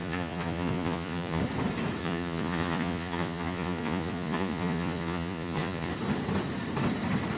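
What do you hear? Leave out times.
Passenger train running at speed, heard from an open coach door: a steady rumble of wheels on the track with frequent clicks from the rail joints, and wind rushing over the microphone.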